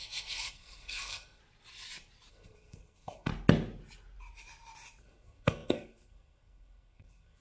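Paper napkin rubbing over the parts of a manual coffee grinder as they are polished dry, with a few sharp clicks and knocks of the parts being handled; the loudest click comes about three and a half seconds in.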